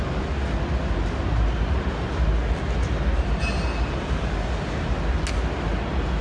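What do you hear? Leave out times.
Steady low rumble and hiss of a large exhibition hall's background noise.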